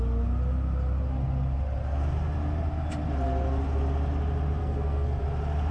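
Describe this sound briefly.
Case tractor's diesel engine running under load, heard inside the cab while it pulls a seed drill across the field. The engine note wavers in pitch.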